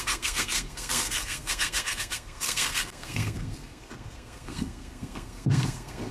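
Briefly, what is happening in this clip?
A wooden molding flask set down on a wooden molding board with a few sharp wooden knocks.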